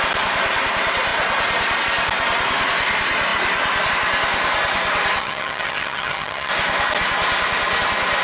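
Steady hissing rush with a rough rumble underneath, unchanging throughout, from a steam locomotive standing with steam up close by.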